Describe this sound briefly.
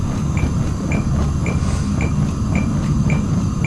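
A CPR metronome beeping steadily at about 110 beats a minute, a short high beep on each beat that sets the pace for chest compressions. Under it runs the low, rhythmic noise of compressions on a CPR training manikin.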